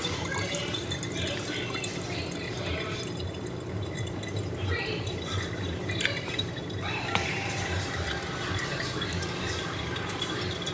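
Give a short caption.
Wet slurping and sucking sounds as a jelly snack is sucked out of its small plastic cup, with irregular small squishes and clicks.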